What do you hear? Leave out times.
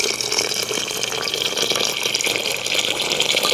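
Water poured in a thin stream into a glazed Mexican clay pot over pinto beans.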